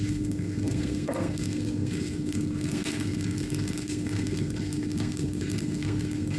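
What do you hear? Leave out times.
Mkhanfar pancakes sizzling softly in a seven-cup nonstick pancake pan, over a steady low hum. A handful of light taps and clicks come as they are turned over by hand and with a spatula.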